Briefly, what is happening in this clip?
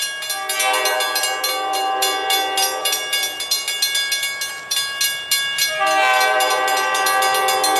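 Railroad crossing bell ringing steadily at an active grade crossing, joined by an approaching diesel freight locomotive's horn sounding two long blasts.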